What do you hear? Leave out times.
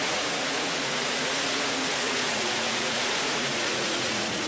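A two-wheel-drive tractor-pulling machine's racing engine running flat out while it hauls the weight-transfer sled down the track. The sound is a loud, steady roar held at full power for the whole pull.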